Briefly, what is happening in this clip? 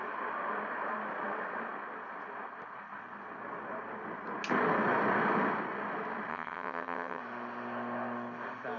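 Hammarlund HQ-100A valve communications receiver being tuned across the band: a steady hiss of static, with snatches of garbled voices and wavering whistles drifting in and out as stations pass.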